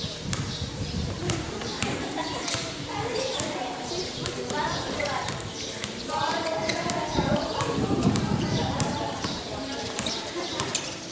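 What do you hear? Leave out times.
A basketball bouncing irregularly on an outdoor concrete court as it is dribbled.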